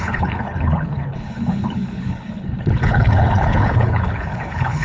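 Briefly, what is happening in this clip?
Scuba breathing heard underwater.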